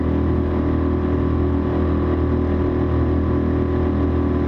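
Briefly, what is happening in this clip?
Suzuki 2.5 hp single-cylinder four-stroke outboard motor running steadily, pushing a small boat along.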